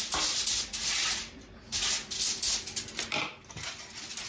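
Silicone spatula scraping and scooping sticky ground-pork paste in a stainless steel mixing bowl: irregular scrapes, with a couple of sharp knocks against the bowl near the end.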